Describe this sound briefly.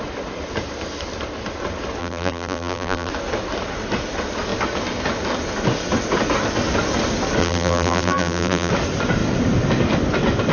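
A steam locomotive hauling passenger coaches passes, with its steam hiss and the coaches' wheels clattering over the rail joints, growing louder as it nears.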